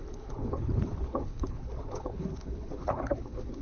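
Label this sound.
underwater water noise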